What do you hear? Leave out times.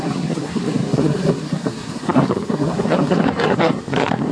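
Wind of about fifty miles an hour buffeting the phone's microphone in gusts, over choppy lake water washing against the dock.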